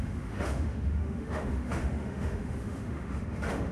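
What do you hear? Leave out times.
A train running past: a steady heavy rumble.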